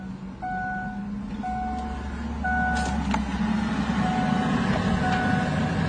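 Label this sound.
car chime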